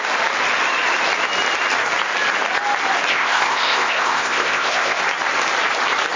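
Audience applauding steadily, a dense, sustained ovation.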